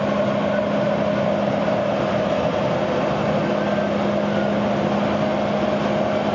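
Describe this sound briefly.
An engine running steadily at an even speed, without revving.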